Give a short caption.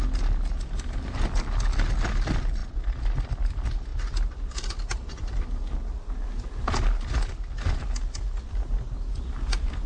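Heavy RS New Vision electric scooter riding over a rough forest track: a continuous low rumble dense with rapid knocks and rattles as the scooter is jolted by the bumps.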